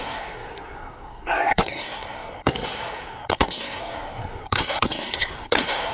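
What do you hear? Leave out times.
Handgun shots, about nine, fired at uneven intervals.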